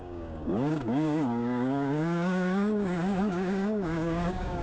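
2019 KTM 150 SX single-cylinder two-stroke dirt bike engine being ridden. The revs fall away briefly at the start, then the throttle opens again under a second in. The revs climb over the next couple of seconds and hold, wavering, with a short dip near the end.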